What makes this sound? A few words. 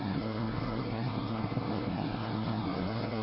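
tractor engine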